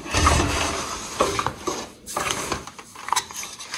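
Handling noises from a Bitmain Antminer L3+ miner as a hash board and its cables are worked in and out of the metal chassis. A stretch of rubbing and rustling comes first, followed by several light clicks and knocks.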